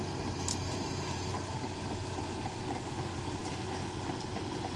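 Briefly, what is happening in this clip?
Excavator's diesel engine running steadily, with a few brief knocks or clanks.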